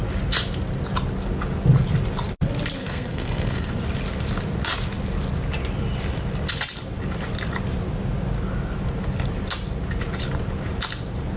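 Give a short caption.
Close-up wet chewing and lip-smacking of sticky glazed braised pork, with scattered sharp smacks over a steady low background hum.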